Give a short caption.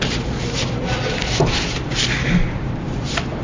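Handling of graphics-card packaging: paper and cardboard rustling, with scattered light ticks as a leaflet is put down and a black protective sheet is lifted off the card in its box.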